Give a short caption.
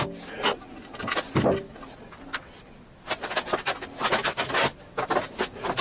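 A screw being driven through a baby gate's plastic hinge bracket into its wooden rail.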